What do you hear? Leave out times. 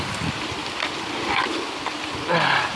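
Air rifle being handled and loaded: a few light clicks and knocks.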